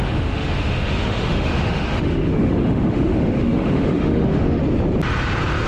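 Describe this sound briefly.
Loud, steady wind rush over the microphone of a camera moving at riding speed alongside road bicycles, with road noise underneath.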